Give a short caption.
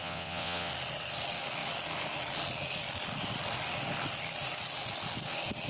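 Electric sheep-shearing handpiece on a flexible drive running steadily, its comb and cutter clipping through a sheep's fleece.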